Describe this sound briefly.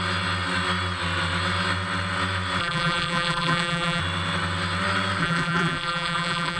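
Multirotor drone's motors and propellers humming steadily and loudly, the pitch dipping briefly and recovering several times as the throttle changes.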